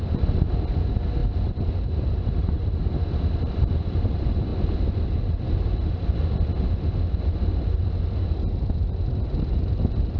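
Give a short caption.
Toyota HJ61 Land Cruiser under way: its turbo-diesel straight-six and the road noise make a steady low drone, with a thin steady high tone above it.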